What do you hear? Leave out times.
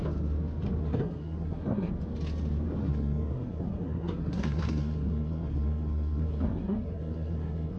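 Volvo excavator's diesel engine running steadily under hydraulic load, with scattered sharp cracks and knocks as citrus trees are torn out and their branches and roots break.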